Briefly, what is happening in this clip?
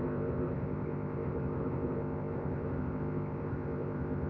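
Steady mechanical drone holding one pitch throughout.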